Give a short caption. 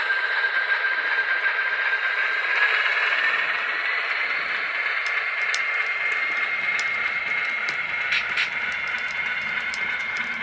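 Model train rolling along the track.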